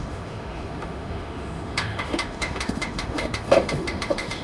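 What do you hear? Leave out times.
The lid of an enamelled metal milk can is twisted and worked loose.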